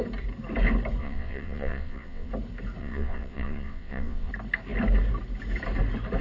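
Wind buffeting the microphone, with choppy water slapping and splashing irregularly against the hull of a small outboard motorboat.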